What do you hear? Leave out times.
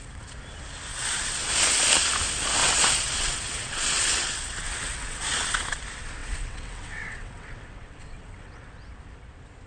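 Outdoor ambience.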